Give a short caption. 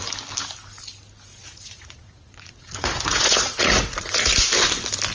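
Hands squeezing, pulling and kneading a large mass of foam-bead slime, giving irregular spells of crackling and crunching with short quiet pauses between handfuls.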